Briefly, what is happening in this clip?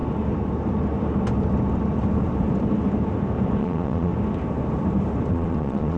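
Steady road noise inside a moving car: engine hum and tyre hiss on wet pavement, with a thin steady tone throughout.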